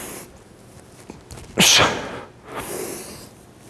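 A man's breathing during single-leg deadlift reps. A soft inhale at the start, a sharp, forceful exhale through the mouth about two seconds in, then another soft inhale. The breath is timed to the lift: in while hinging down, out hard while driving the hips forward.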